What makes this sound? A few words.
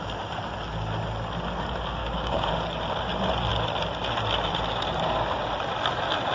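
model train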